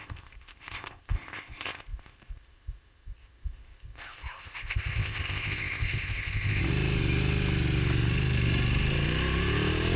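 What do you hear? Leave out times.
A few handling knocks and clicks.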